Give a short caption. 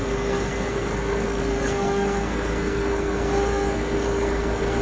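The 2.2 kW spindle of a TIR4040 mini CNC router spins up.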